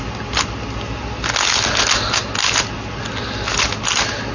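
GAN 12 Maglev speedcube being turned by hand: short, irregular plastic clicks and clacks of its layers snapping round, with a quick flurry of turns about one and a half seconds in.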